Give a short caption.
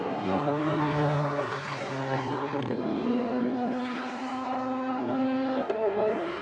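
Renault R.S. 01 race car's twin-turbo V6 accelerating hard through the gears, its pitch climbing and dropping at each upshift over and over, with a few sharp cracks at gear changes.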